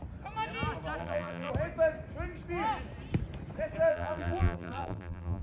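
Shouts and calls from young football players and sideline spectators during open play. Several sharp thuds of a football being kicked stand out, the loudest about three-quarters of the way through.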